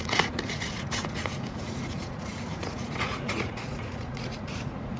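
Scissors snipping through thin paper in a few short, faint cuts, followed by light paper rustling and crinkling as the cut piece is handled.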